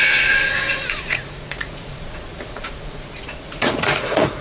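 Plastic housing of a DJI Robomaster S1 gimbal being pried open: a strained squeak that rises slowly in pitch and stops about a second in, then several sharp snaps near the end as the retainer clips pop free.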